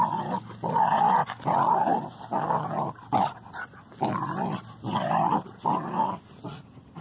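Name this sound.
dog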